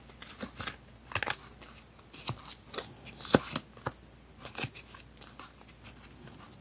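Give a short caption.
A stack of clear plastic stickers being handled and leafed through, crinkling and rustling quietly in irregular bursts, with a few sharper crackles.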